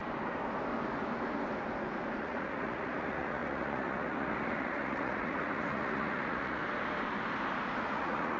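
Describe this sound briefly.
Jet engines of a Korean Air Cargo Boeing 747-400 freighter landing.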